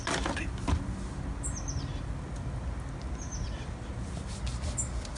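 Two sharp snaps about half a second apart near the start, from hardback books being handled as their covers are pulled off, over a faint steady outdoor background with a few short, high bird chirps.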